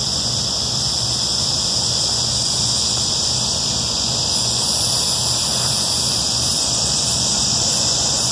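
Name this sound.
insects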